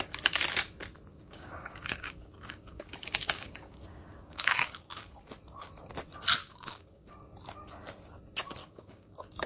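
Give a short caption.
Close-miked eating: a person chewing mouthfuls of rumali roti and shahi paneer, with wet mouth clicks, lip smacks and crisp crunches coming irregularly.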